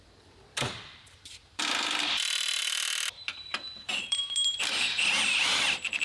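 A cordless impact wrench running on a bolt under a truck frame, going into rapid hammering near the end, among knocks and clanks of tools and parts being worked off the chassis.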